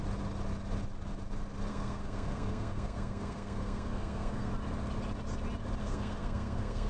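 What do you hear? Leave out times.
Detroit Diesel 12.7-litre inline-six engine of a Volvo 610 semi tractor running under way, heard inside the cab as a loud, steady drone.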